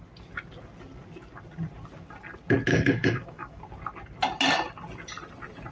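Pots and utensils clattering in the kitchen: a rapid run of metal knocks about three seconds in, and a second shorter clatter just before five seconds.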